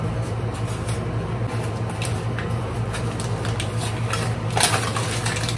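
Aluminium foil crinkling in short, irregular crackles as it is folded around a strand of bleached hair, with a denser burst of crackling about four and a half seconds in. A steady low hum runs underneath.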